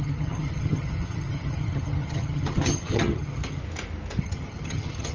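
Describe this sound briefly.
HP Deskjet 2050 inkjet printer running its cartridge head-cleaning cycle.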